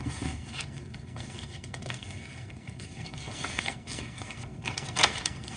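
Paper pages of a handmade junk journal being turned by hand, faint rustling and crinkling, with a sharper rustle about four and a half seconds in.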